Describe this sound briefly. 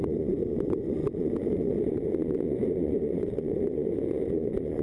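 Steady low rumble of a car on the move: road and wind noise on the microphone of a camera mounted on the vehicle, with no clear engine note standing out.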